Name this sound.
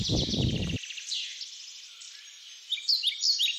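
birds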